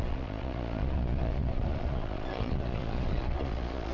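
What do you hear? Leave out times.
Off-road 4x4 trial buggy's engine running at low revs, its throttle rising and falling as it crawls over a rock step, a deep steady rumble.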